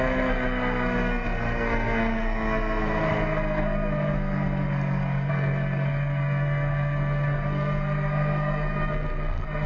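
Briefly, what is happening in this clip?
A vehicle's engine running at speed around a race track.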